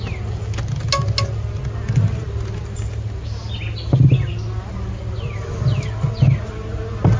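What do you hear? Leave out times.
Honeybees buzzing steadily around an open Layens hive, a low hum with several tones in it. Sharp wooden clicks and knocks come now and then.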